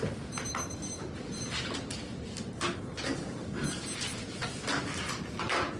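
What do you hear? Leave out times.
Papers and sticky notes being handled on tables: a scatter of soft rustles and small knocks.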